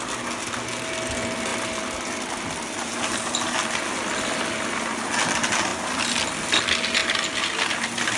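Shark Rotator upright vacuum running over carpet with a steady motor hum while it sucks up small hard debris that clatters and ticks through the machine. The clatter grows denser from about five seconds in.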